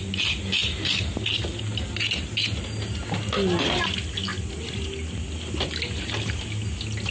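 Knife blade scraping the charred skin off a singed piece of wild boar, quick rasping strokes about three a second. About three and a half seconds in, tap water starts running into a steel pot in the sink as the meat is rinsed by hand.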